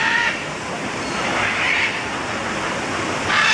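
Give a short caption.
Parrots squawking harshly several times.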